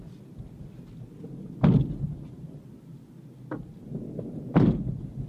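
Ocean surf: two heavy wave crashes about three seconds apart, with a smaller one between them, over a low steady wash of water.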